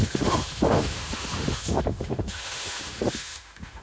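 Water poured from a metal bucket, splashing onto concrete blocks in uneven surges that die away near the end. The dry blocks are being wetted before their holes are filled with concrete.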